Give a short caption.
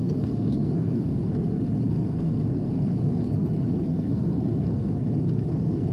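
Steady low rumble inside the cabin of an Airbus A340-300 climbing after takeoff: the noise of its four CFM56 engines and the airflow over the fuselage, heard from a window seat.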